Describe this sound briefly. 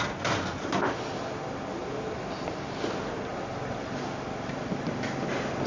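Work sounds at a youtiao stall: a few sharp knocks and clatters over a steady low hum and hiss.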